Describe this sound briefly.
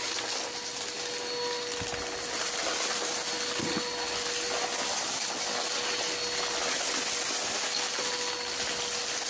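Vacuum cleaner running steadily with a constant motor whine, with scattered small clicks and crackles throughout.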